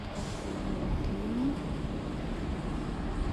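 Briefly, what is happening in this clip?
Heavy rain falling on a wet paved street, with wind buffeting the microphone and road traffic going past.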